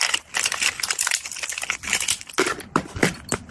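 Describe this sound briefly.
Clear plastic packaging crinkling and dry hamster food (dried flower and vegetable flakes) rustling as it is handled and poured into plastic boxes, with many sharp clicks and taps.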